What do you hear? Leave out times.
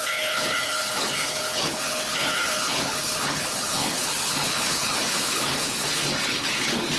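Steam locomotive heard from inside its cab while running: a loud, steady hiss of steam over the clatter of the moving engine.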